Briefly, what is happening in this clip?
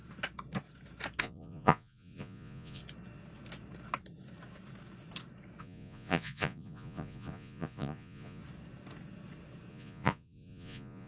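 Scattered light clicks and taps of small screws being handled and tightened by hand into a plastic jump-starter housing, over a faint steady hum. The clicks come a few at a time.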